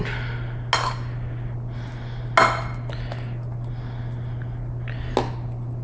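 A spoon knocking against a plate three times while spreading whipped cream, the loudest knock about two and a half seconds in. A steady low hum runs underneath.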